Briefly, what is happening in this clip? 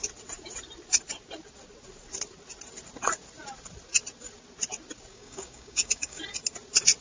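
Small scissors snipping notches into the curved seam allowance of a sewn fabric doll, clipping the curves before it is turned right side out. Many faint, quick snips at an uneven pace.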